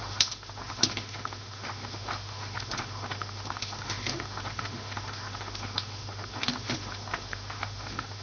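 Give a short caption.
Chicken braise simmering in a pot: the liquid bubbles with a dense stream of small pops and ticks, over a steady low hum.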